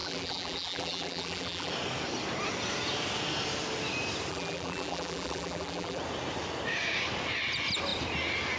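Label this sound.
birds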